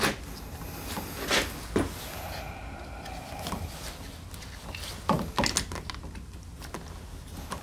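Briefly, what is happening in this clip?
Hand work on a Yamaha NMAX 125's right handlebar: scattered, irregular plastic clicks and taps as a heated grip and the right switch housing are handled and fitted.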